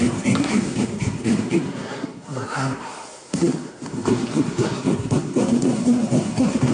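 Small serrated pumpkin-carving saw sawing through raw pumpkin flesh and rind in quick back-and-forth strokes, with a short pause about two seconds in before the sawing resumes.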